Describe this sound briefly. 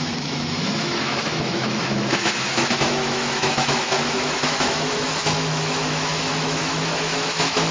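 Monster truck's supercharged big-block V8 running hard under throttle, revved up and down again and again.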